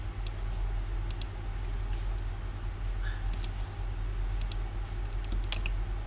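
Computer mouse clicking: about a dozen short sharp clicks, scattered and several in quick pairs, over a steady low electrical hum.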